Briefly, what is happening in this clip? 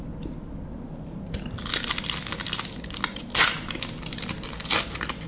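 Plastic foil wrapper of a Magic.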